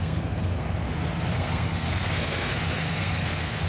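Ocean surf breaking and washing up a sandy beach, the wash growing fuller about halfway through, with wind rumbling on the microphone.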